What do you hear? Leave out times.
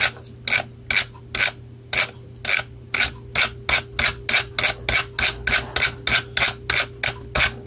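A computer mouse clicking over and over while a long file list is paged down.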